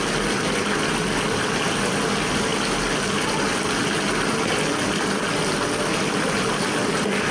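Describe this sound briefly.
Chicken curry simmering in a pan on a lit gas stove: a steady bubbling hiss.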